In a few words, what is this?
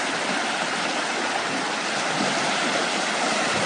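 sea waves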